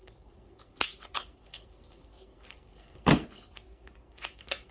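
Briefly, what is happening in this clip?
Irregular knocks, cracks and snaps as a CRT television's deflection yoke is broken apart by hand with a screwdriver and hammer: its plastic housing and ferrite core cracking and pieces knocking on the bench.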